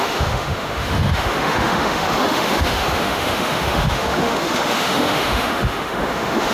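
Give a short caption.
Gentle sea surf washing steadily on the shore, with wind buffeting the microphone in short low rumbles.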